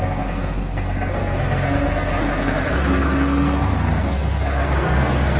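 Scania R650 timber truck's V8 engine running as the empty truck and log trailer drive slowly past close by, growing louder as the truck comes alongside.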